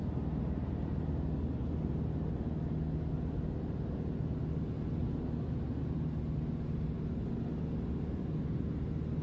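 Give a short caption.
Steady low drone of a vehicle's engine and tyres heard from inside while it cruises on an expressway.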